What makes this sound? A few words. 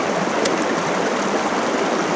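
stream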